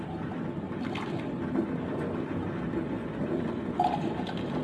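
A steady low rumble, with a few light clinks of a metal ladle against the stainless pot and the sweet corn can. The sharpest clink comes about four seconds in.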